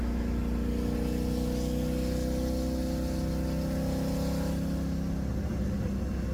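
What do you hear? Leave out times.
Ford Maverick's engine heard from inside the car at freeway speed, a steady drone over road noise.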